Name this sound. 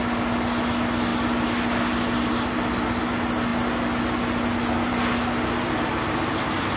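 machine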